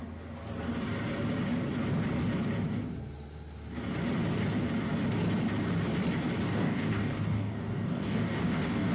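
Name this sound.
skid-steer loader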